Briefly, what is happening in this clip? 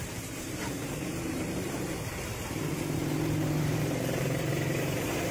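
Pressure washer running.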